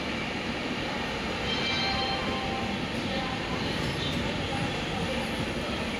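Swarna Shatabdi Express passenger coaches rolling past, a steady rumble of steel wheels on the rails.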